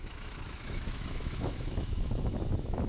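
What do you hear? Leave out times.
Motorcycle running on the move, mixed with heavy, uneven wind rumble on the microphone.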